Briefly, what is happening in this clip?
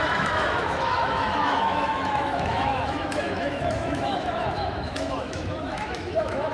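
Indoor volleyball match on a hardwood gym floor.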